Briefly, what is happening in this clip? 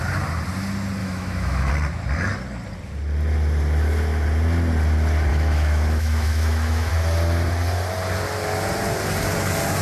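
Off-road vehicle engines working under load as a Toyota Hilux and a Nissan Patrol drive through deep mud, revs rising and falling, with tyres churning mud and water.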